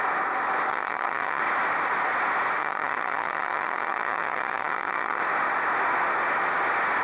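Steady rushing wind and road noise on the microphone of an onboard camera riding a moving quad bike, an even hiss with no distinct engine note or knocks.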